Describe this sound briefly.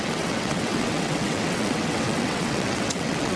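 River in full flood: muddy floodwater rushing and churning over debris, a steady, dense rushing noise.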